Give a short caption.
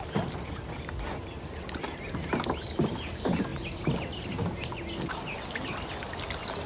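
Water lapping and sloshing at the edge of a reed-fringed lake, with many small irregular clicks and knocks.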